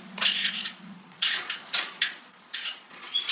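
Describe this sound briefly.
Household handling noises in quick succession: rustling, clicks, clinks and knocks of things being moved, unpacked and put away.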